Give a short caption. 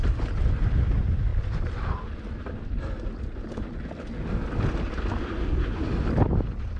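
Wind buffeting the microphone of a mountain bike descending a rocky, beat-up dirt trail, with the tyres rolling and crunching over dirt and loose rock and the bike rattling.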